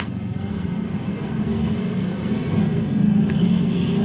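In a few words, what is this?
toner cartridge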